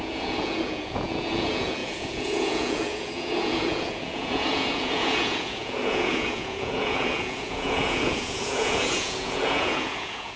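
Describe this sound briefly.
Two coupled Renfe class 449 electric multiple units passing close at speed.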